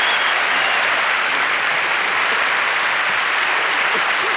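Audience applauding steadily: a large crowd clapping.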